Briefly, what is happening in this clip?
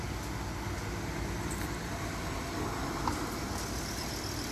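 Volvo wheeled excavator's diesel engine running steadily as the machine raises its boom and demolition attachment.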